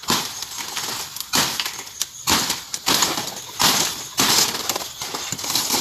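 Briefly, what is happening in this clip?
Bolo knife chopping through brush and small woody stems.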